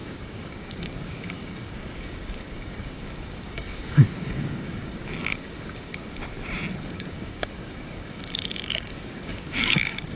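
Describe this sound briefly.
Underwater sound of a scuba diver breathing through a regulator.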